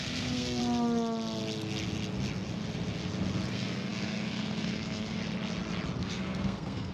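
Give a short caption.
Propeller noise from an electric giant-scale RC P-51D Mustang: a 24x8 two-blade propeller on a brushless electric motor, with no sound generator fitted.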